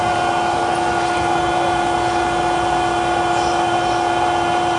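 A steady mechanical hum at an even pitch, with a strong low tone and a second tone above it.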